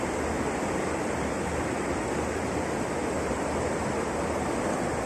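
Mountain river rushing over rocks, a steady, unbroken water noise.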